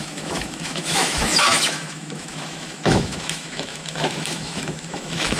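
Handling of a plastic-wrapped stack of rigid foam insulation boards: the stretch wrap rustles, then comes a sharp thump about two and a half seconds in, followed by a few light clicks and knocks.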